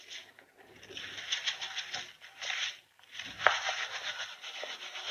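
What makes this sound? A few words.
salt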